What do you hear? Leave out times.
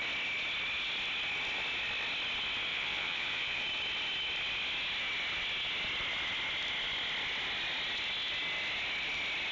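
Handheld circular concrete saw cutting a groove in a concrete slab: a steady high motor whine over the grinding noise of the blade.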